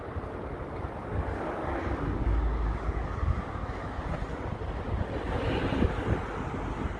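Wind buffeting the microphone: a steady rushing noise with gusts, the heaviest rumbling blast about two and a half seconds in.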